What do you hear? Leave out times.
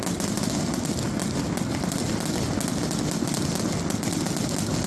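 Aerial fireworks going off in a rapid, continuous barrage of bangs and crackles with a steady rumble beneath.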